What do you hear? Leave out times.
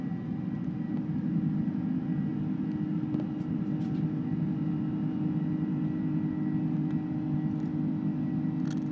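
Boeing 747-400's four jet engines at takeoff power, heard inside the cabin as the airliner rolls down the runway and climbs away: a steady, loud low drone with a few faint ticks and rattles.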